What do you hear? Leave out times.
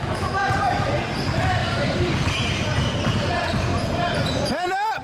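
Basketball game on a hardwood gym floor: the ball bouncing, short sneaker squeaks and players' voices, echoing in a large hall.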